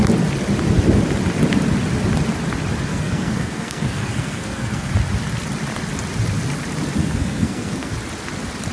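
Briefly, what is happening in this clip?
Rain falling steadily in a forest while thunder rolls.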